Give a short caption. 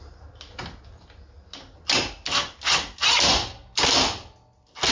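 A 20V cordless impact wrench hammering the crankcase cover bolts tight on a scooter.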